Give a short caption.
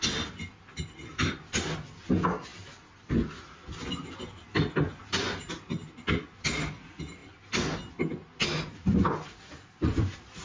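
Repeated sharp taps of a chisel driven into the edge of a slab of Welsh slate along a scored line, splitting it into two thinner slabs.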